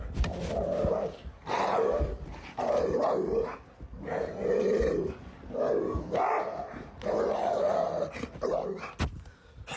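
A dog barking and growling in a run of loud bursts, about one a second, while jumping on a person, with a few thumps of movement. The sound cuts off suddenly near the end.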